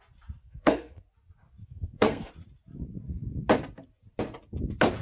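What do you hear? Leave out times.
Heavy wooden blows on timber joinery as a squared beam is driven down into the notched joint on a post. There are about five dull knocks.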